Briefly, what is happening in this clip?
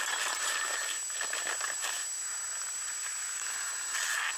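Touring skis and gear shifting on snow.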